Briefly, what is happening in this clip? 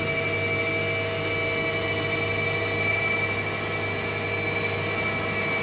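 Russian twin-turbine helicopter heard from inside the cockpit in flight on a landing approach. A steady high turbine-and-gearbox whine sits over a loud, even low rotor drone.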